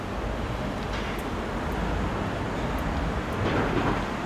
Lexington Av/E 52 St, New York, NY, USA - Walking down Lexington Ave.
Walking down Lexington Ave.